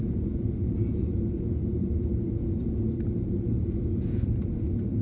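Steady low rumble inside an airliner's cabin as it taxis slowly after landing, the engines at idle.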